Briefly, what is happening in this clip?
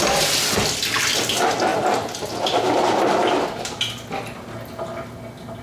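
Kitchen tap running as canned black beans are rinsed in a collapsible colander.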